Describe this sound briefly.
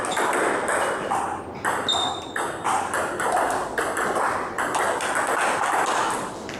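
Table tennis ball clicking in quick irregular runs off the table and rackets during rallies, with a few short high pings.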